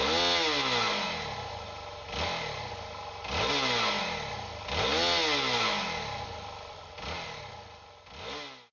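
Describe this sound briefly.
Suzuki DR-Z400SM single-cylinder four-stroke engine being revved in short throttle blips while the bike stands still, each blip rising and falling in pitch.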